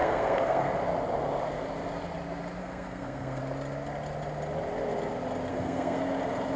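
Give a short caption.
Subaru Forester's flat-four boxer engine revving up and down as the car drives through soft mud.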